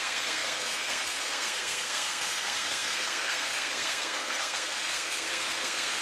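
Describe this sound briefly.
Covered freight wagons of a passing freight train rolling by close at hand: a steady, unbroken noise of steel wheels running on the rails.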